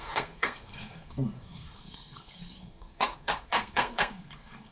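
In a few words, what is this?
clicks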